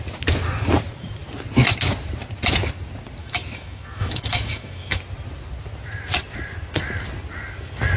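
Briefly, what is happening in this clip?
Hand pruning secateurs snipping twigs and side shoots off a young apple tree.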